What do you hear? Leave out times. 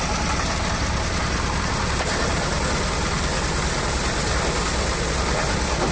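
Engine-driven threshing machine running steadily while bundles of dried lentil plants are fed into its drum for threshing: a loud, even drone with a steady low throb and a wide hiss over it.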